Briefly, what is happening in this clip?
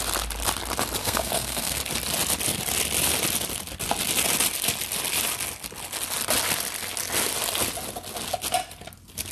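Packaging crinkling and rustling as it is handled during the unboxing, with many small clicks and knocks.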